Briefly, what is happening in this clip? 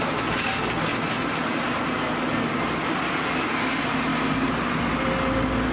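Samsung wheeled excavator's diesel engine running steadily under working load as it digs and swings loads of dirt into a dump truck.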